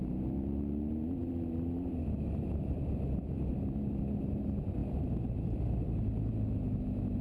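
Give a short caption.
BMW R1200GS flat-twin engine under way off-road, its pitch rising and falling with the throttle, and the revs climbing several times as the bike accelerates.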